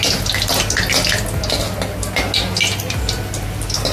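Cumin seeds, a bay leaf and a cinnamon piece frying in hot oil, sizzling with many irregular crackles and pops while a ladle stirs them.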